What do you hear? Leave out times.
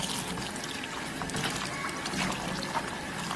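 Kitchen tap water running into a bowl of okra pods as hands rub them clean under the stream.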